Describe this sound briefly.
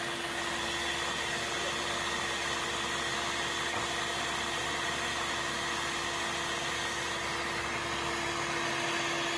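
Rival electric stand mixer running steadily, its twin beaters churning thick cake batter in a spinning stainless steel bowl: a constant motor hum and whir.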